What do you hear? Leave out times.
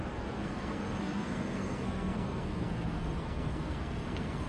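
Street traffic with a city bus running close by.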